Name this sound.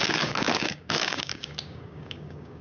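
paper packet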